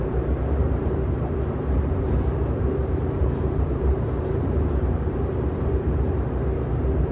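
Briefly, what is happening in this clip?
LG washing machine running a cycle: a steady low rumble with a constant motor hum.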